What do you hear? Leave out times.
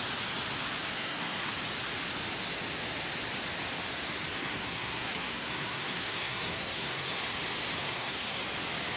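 Waterfall swollen after a flash flood, a steady full roar of water pouring over rock.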